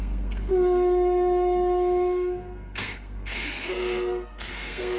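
A train's air horn sounded from the cab. One long single-note blast starts about half a second in, then two short blasts follow near the end, with sharp hisses of air between them over a steady low hum.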